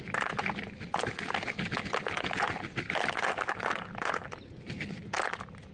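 Dry leaf litter, grass and fallen tamarind pods crackling and crunching in quick, irregular bursts, dying away near the end.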